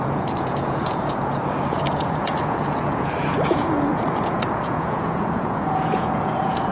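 Steady outdoor background hum with faint bird calls, including a short low call about three and a half seconds in and a thin held note near the end, and a few faint light ticks.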